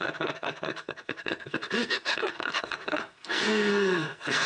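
Rapid clicking and crackling as a black plastic microwave-meal tray is flexed and tipped, its small egg dumplings sliding out into a ceramic bowl. About three and a half seconds in, a man gives a breathy vocal sound that falls in pitch.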